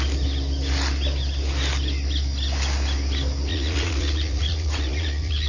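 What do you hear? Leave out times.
Outdoor pond-side ambience: insects chirring steadily under a constant low hum.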